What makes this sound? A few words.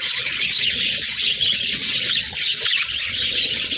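budgerigar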